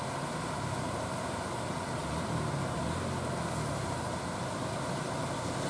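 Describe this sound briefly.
Small fishing-boat engine running steadily at a constant pitch, over the rush of rough, fast-flowing river water.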